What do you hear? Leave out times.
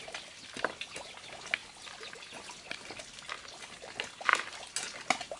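Hoe blade chopping into dry, lumpy soil in irregular strikes, with loose earth and clods scattering after each blow.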